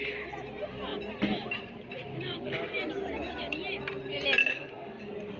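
Many people chattering over a meal, with plates and cutlery clinking now and then.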